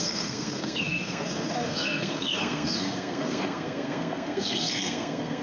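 Short high-pitched animal chirps, each dropping quickly in pitch, repeated several times over a steady outdoor background.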